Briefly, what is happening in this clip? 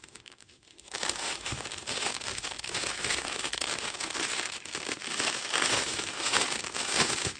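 Thin clear plastic packaging bags crinkling as they are handled and rummaged through in a box of bagged items.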